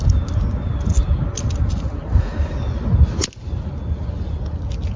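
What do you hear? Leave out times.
Handling sounds of a stone blade and a copper-tipped hammer held in the hands.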